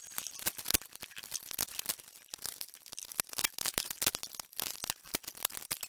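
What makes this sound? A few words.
desoldering tools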